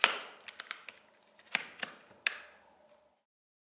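Plastic golf trolley wheel being fitted back onto its axle, knocking and clicking against the axle and frame as it is pushed home. There is a string of sharp clicks, the loudest about a quarter second in, and the sound stops abruptly a little past three seconds.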